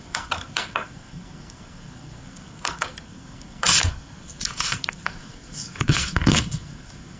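Handling noises of dissection on a bench: a few sharp clicks near the start, a short rustle about three and a half seconds in, the loudest knocks and scrapes about five and a half seconds in, then a couple of faint clicks near the end.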